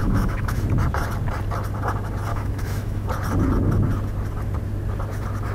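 Pen scratching faintly on paper as handwriting is written out in a run of short strokes, over a low steady hum.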